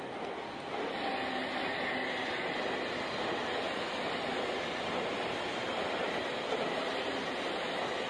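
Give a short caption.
A Chikuho Electric Railroad 5000-series low-floor tram (Alna Little Dancer Ua) running past close by.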